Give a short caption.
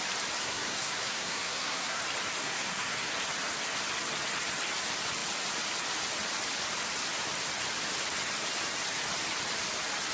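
Heavy rain falling steadily on a flooded street and standing water, a continuous even hiss with no breaks.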